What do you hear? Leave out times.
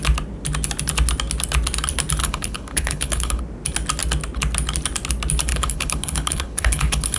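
Steady fast typing on a mechanical keyboard built with Gatistotle switches on 78 g springs, a brass plate and GMK keycaps: a quick patter of keystrokes with short pauses now and then.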